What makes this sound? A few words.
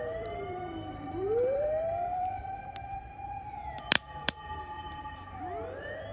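siren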